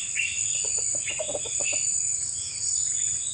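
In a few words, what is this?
insects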